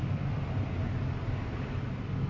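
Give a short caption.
Deutz Fahr 8280 tractor engine running steadily, heard across several shots. A thin steady whine sits over the low engine sound in the first stretch.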